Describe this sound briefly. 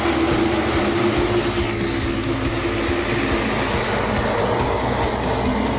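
Wind rushing over the microphone and road noise from a Kaabo Wolf Warrior electric kick scooter riding at about 45–50 km/h.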